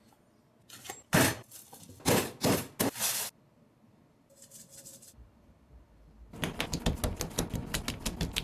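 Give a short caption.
Cooking and grill handling sounds: a string of separate clicks, knocks and rattles.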